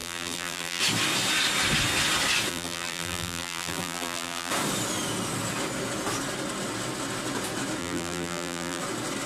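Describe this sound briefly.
Pet grooming blow dryer running.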